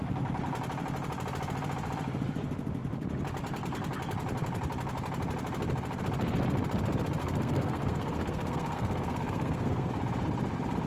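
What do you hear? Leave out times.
A Toyama TDWE30RE-HD 30 hp diesel engine running under load as the farm cart it powers drives along, a steady rapid clatter of firing pulses heard close up from the driver's seat.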